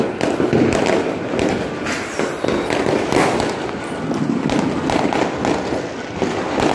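Firecrackers and fireworks going off, many at once: a dense, irregular run of pops and bangs.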